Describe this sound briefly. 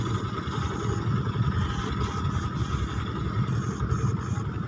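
Battery-powered backpack eel electroshocker buzzing steadily while its two poles pass current through the paddy water.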